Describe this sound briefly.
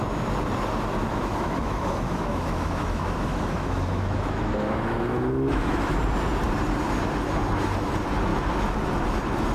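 Audi S3 Cabriolet's turbocharged four-cylinder engine pulling under acceleration, its note rising in pitch several times, over steady tyre and road noise.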